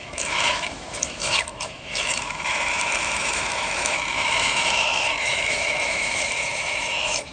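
A filled rubber balloon being squeezed and kneaded in the fingers: crackly rubbing and creaking of the stretched rubber, clicky at first, then steadier, stopping abruptly shortly before the end.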